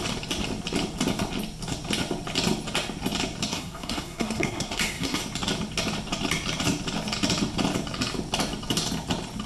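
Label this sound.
screwdriver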